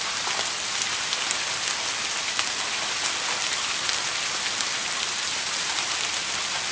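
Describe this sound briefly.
Soft rain falling steadily, an even hiss with scattered individual drop ticks.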